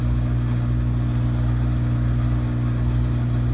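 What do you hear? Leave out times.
Aquarium pump running with a steady, low electrical hum.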